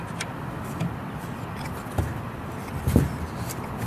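A few scattered small clicks and light knocks of a hand Allen key turning in the lower screw of a roof crossbar's mounting bracket, with a duller knock about three seconds in, over a steady background hiss.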